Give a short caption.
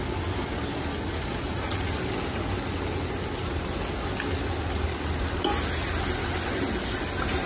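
Pieces of goat meat going into a large aluminium pot of hot oil and masala, sizzling steadily over a low steady rumble, with a few sharp clicks of the slotted spoon against the pot.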